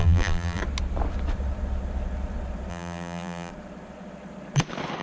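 A single shotgun shot at a grouse, about four and a half seconds in, with a short echo fading after it. Before the shot, a truck engine idles low under a few light clicks.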